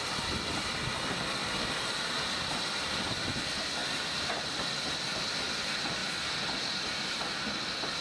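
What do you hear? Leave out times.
Steam locomotive hauling a train of vintage wooden carriages past, with a steady hiss of steam over the clatter of the carriage wheels on the rails.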